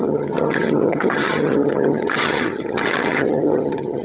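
Hands digging into and squeezing slightly damp, lumpy cement powder: a steady gritty rustling with a few sharper crunches.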